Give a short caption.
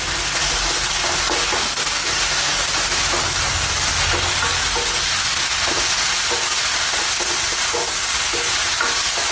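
Shallots, green chilli-ginger-garlic paste and curry leaves sizzling in hot oil while being stirred in the pan, the spoon tapping and scraping at irregular short intervals. This is the stage of frying the masala base until it browns, before the spice powders go in.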